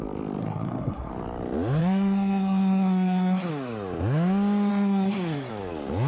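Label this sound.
chainsaw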